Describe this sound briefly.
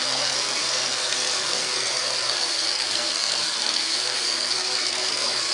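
A handheld electric power tool running steadily at one speed, its motor whining evenly with a hiss over the top.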